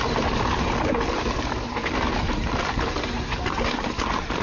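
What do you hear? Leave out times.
Mountain bike riding fast down a rough dirt trail: tyres rolling over dirt and rocks, and the bike rattling over bumps with many sharp clicks and knocks, over a steady low rumble of wind on the microphone.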